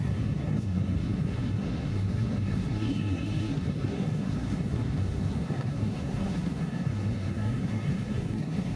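A loud, steady, low mechanical drone with several faint, steady whining tones above it.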